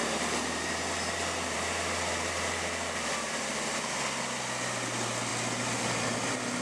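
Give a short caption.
Daihatsu off-road 4x4 working through deep mud on a winch line: its engine runs and revs up and down.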